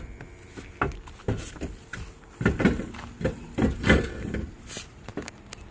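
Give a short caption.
A steel wheel and tyre being handled and pushed onto a Volkswagen Kombi's front hub.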